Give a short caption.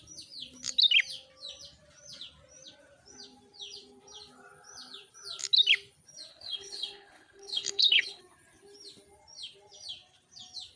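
Caged prenjak singing vigorously.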